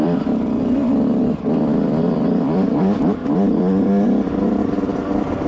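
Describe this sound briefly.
Yamaha YZ125 single-cylinder two-stroke motocross engine revving up and down as the bike rides along a dirt track, its pitch rising and falling again and again with the throttle, with a few brief drops where the throttle is shut off.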